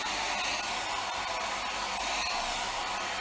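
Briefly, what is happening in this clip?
Handheld hair dryer running steadily: a continuous rush of blown air with a motor whine that wavers slightly in pitch.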